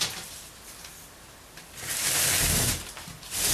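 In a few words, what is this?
rustling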